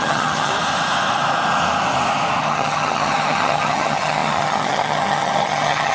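Giant radio-controlled Kamov Ka-32A11BC model helicopter with coaxial twin rotors flying low and hovering, a steady dense rotor and engine noise with a thin high whine held throughout.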